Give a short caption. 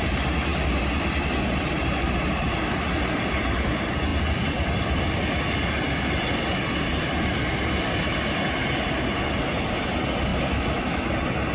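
Jet engines of a Boeing 767-300ER running at low power.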